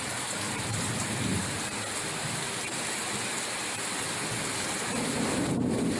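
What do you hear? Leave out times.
Steady rain falling, heard as an even hiss.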